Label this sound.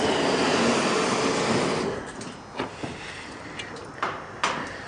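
trailer gate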